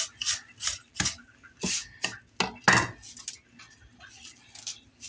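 Chef's knife chopping fresh parsley on a bamboo cutting board: irregular knocks of the blade on the wood, several a second for about three seconds, then the chopping stops.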